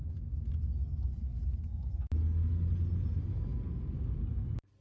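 Low, steady rumble of a car driving, heard from inside the cabin; it jumps louder about two seconds in and cuts off suddenly shortly before the end.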